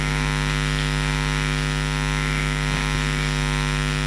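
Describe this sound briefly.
Steady electrical mains hum, with a few faint, brief handling sounds.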